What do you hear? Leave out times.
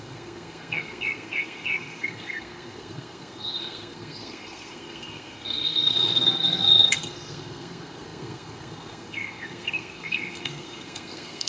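A metal spatula scrapes and knocks against a kadai while stirring onions and spices frying in oil, in scattered strokes.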